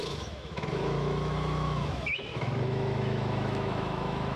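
A small motorbike-type engine running steadily. Its note dips briefly about two seconds in, and a short high chirp follows.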